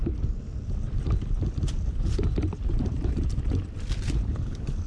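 Wind buffeting the camera microphone while a Commencal Meta Power SX e-mountain bike is ridden fast along a dirt singletrack. Tyres run over the ground with frequent sharp ticks and rattles from the bike over the bumps. The rumble eases briefly near the end.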